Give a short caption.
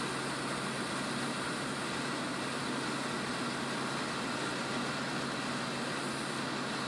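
Tecnam P92 ultralight's piston engine and propeller running steadily in flight, heard from inside the cockpit.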